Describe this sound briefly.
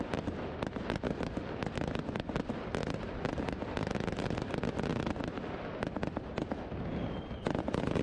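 Fireworks display.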